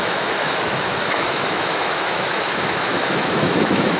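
Steady rush of a shallow rocky river flowing over stones and a small weir, an even noise with no break.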